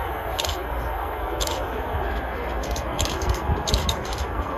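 Open-air ambience: low wind rumble on the microphone, with short high chirps of small birds now and then, several in quick succession past the middle.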